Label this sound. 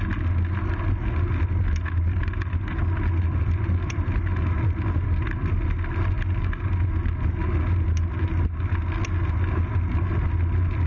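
wind noise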